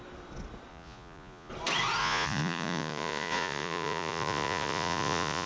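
Lamborghini Centenario Roadster's 6.5-litre V12 being started about one and a half seconds in: the revs flare up on catching, then settle into a steady idle.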